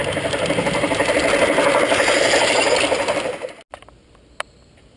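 Garden-railway model steam locomotive running close by on the track: a fast, steady mechanical chatter from its motor, gearing and wheels. It cuts off abruptly about four seconds in, leaving a quiet background with a few faint clicks.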